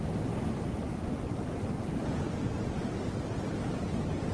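Muddy floodwater torrent rushing and churning in a flooded river channel, a loud, steady rush of water with no breaks.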